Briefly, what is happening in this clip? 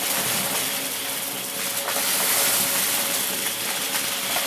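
Dyson ball upright vacuum running and sucking up a pile of crunchy, glittery debris. A steady motor hum sits under a rattling, crackling rush of bits going up the hose, which swells and dips with each push and pull.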